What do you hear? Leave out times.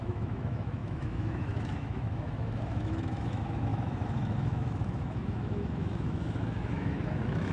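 Vegetables and noodles being stir-fried in a wok with a wooden spatula, over a steady low rumble.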